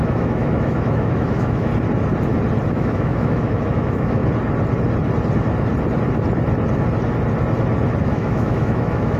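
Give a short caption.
A ship's engine drones steadily while the vessel is under way. A constant low hum sits under an even rush of wind and water noise.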